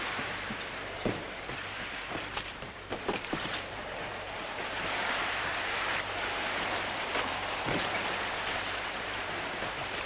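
Choppy sea washing and splashing against a boat and hull, a steady rushing that swells about halfway through, with a few sharp knocks scattered through it.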